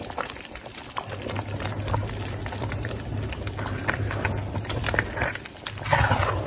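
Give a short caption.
Pot of thick oha soup simmering, with many small bubbling pops over a steady low hum.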